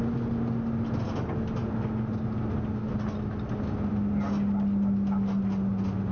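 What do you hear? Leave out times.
Leyland Atlantean double-decker bus running along the road, heard from inside at the front of the bus.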